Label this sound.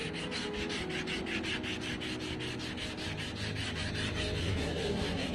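sanding block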